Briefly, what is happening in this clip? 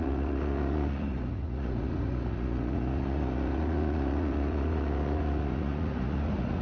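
BMW R1200GS flat-twin boxer engine running while riding.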